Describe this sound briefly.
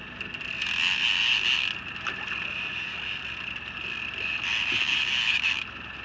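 Open-water sound aboard a small fishing boat.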